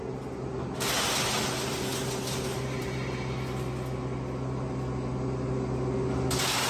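Large belt-driven sawdust machine, powered by an electric motor, running with a steady hum, with loud bursts of crushing and rattling twice, about a second in and near the end, as coconut shells are fed in and smashed.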